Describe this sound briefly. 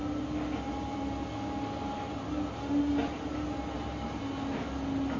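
Volvo crawler excavator at work: its diesel engine and hydraulics run with a steady whining hum that shifts slightly in pitch and level as it digs and swings, with a few brief knocks from the bucket.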